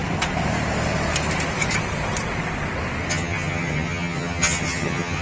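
Steady roadside traffic noise, with a few short metallic clinks of a steel ladle against serving pots and plates.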